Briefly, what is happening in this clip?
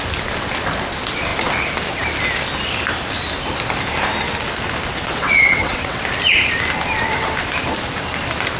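Steady rain falling.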